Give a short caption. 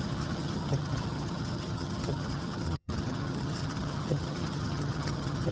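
Rain beating on a moving car on a wet road, over a steady low engine and tyre hum.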